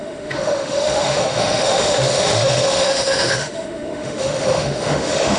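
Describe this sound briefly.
Turning tool cutting into a wooden blank spinning on a lathe: a rough, steady scraping of shavings coming off the wood. It breaks off briefly several times as the tool is lifted from the wood.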